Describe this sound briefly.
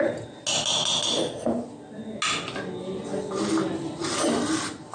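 A metal spoon scraping and knocking against a steel mixer-grinder jar, scooping out coarsely ground sesame seeds: a run of separate clinks and scrapes.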